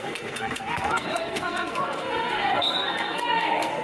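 Handball game sounds in a sports hall: a ball bouncing on the floor with repeated sharp knocks, and sneakers squeaking on the court, over the voices of players and spectators.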